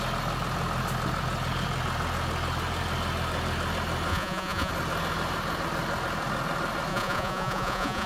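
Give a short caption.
John Deere 3350 tractor's diesel engine running steadily at a constant speed, with no revving.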